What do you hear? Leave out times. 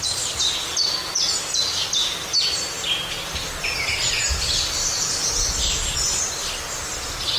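A chorus of birds singing together, with rapid, overlapping high chirps and trills throughout.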